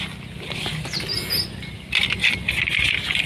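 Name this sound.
handling clatter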